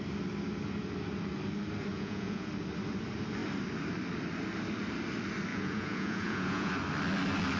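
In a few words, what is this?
motocross bikes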